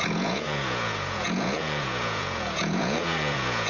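Yamaha 25 hp four-stroke outboard revved with four quick throttle blips: each time the engine note jumps up and falls back to idle. It picks up cleanly with enlarged carburettor jets (#130 main, #62 slow), fitted to cure the factory-jetting hesitation where it died under throttle.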